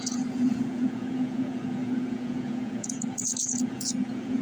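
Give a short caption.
A steady low hum.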